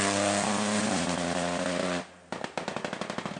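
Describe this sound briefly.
Rally cars at full throttle on a tarmac stage, one after another. Each engine climbs in pitch through the gears and drops at every upshift as the car rushes past. There are three loud passes, and the sound cuts off abruptly between them.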